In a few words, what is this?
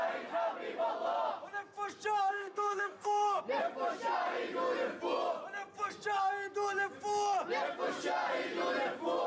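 crowd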